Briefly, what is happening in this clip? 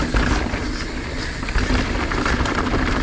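Wind rushing over a helmet or chest camera's microphone as a downhill mountain bike rolls fast over a dirt trail, with many short knocks and rattles from the bike over rough ground.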